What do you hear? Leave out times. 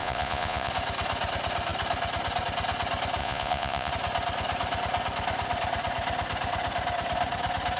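Kubota RT140 single-cylinder diesel engine of a walk-behind tractor running steadily under load as the tractor pulls its steel cage wheels through flooded paddy mud, with an even, rapid firing beat.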